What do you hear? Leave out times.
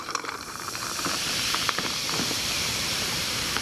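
A carbonated drink is poured from a plastic bottle into a glass of ice, fizzing and hissing as it fills, with a few clinks of ice.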